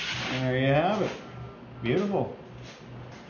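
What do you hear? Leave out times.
Makita cordless circular saw running with a steady whine as it crosscuts across the wooden toboggan slats, its pitch sagging a little under load now and then.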